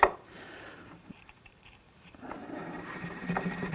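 Forster Original Case Trimmer being hand-cranked, its cutter scraping and shaving brass from a rifle case mouth. Faint at first, the rough scraping grows steadily louder from about halfway through.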